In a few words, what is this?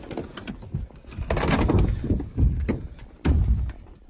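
metal sheet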